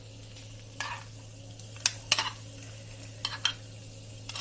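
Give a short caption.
Steel spoons clinking and scraping against a small steel pan and a black kadhai, a scattering of separate clinks, as ghee-roasted dry fruits are tipped into moong dal halwa and stirred through it, with hot ghee sizzling underneath.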